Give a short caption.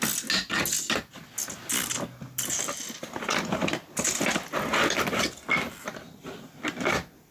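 Irregular clattering, clicks and rustling of toys being handled close to the microphone.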